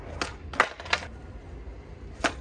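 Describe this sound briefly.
Skateboard riding on concrete: wheels rolling with a steady low rumble, broken by many sharp clacks of the deck and trucks hitting the ground at irregular intervals, as from pops and landings.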